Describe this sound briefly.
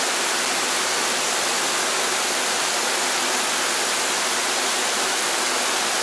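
Waterfall: a steady, even rush of falling water, unchanging throughout, with its weight in the hiss rather than the low rumble.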